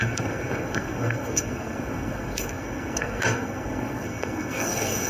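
Small handling sounds from crochet work: scattered faint clicks and two sharp clicks a little under a second apart near the middle, with a soft rustle near the end.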